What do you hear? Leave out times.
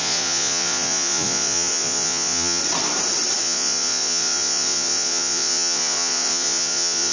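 Steady mechanical din of an automatic carton packing line, conveyors and packing machines running, with a constant high hiss and a few faint knocks.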